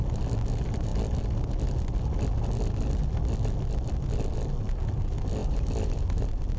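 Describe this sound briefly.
Dashcam recording of a car driving on a wet road in the rain.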